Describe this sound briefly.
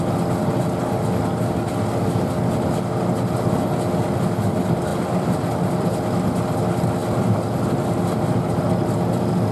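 Vintage threshing machine and straw baler running together at working speed: a steady mechanical hum with continuous rattling clatter.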